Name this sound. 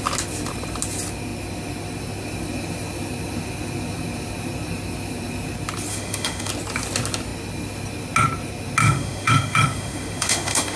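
dishes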